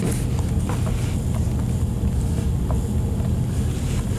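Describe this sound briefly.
Handling noise from a tablet being held and typed on: scattered taps and light clicks.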